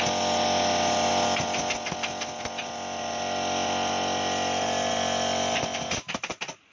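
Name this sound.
air compressor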